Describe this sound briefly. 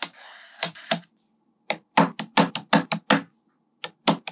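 Small metal magnetic balls clicking as they snap onto one another, in quick clusters of sharp clicks.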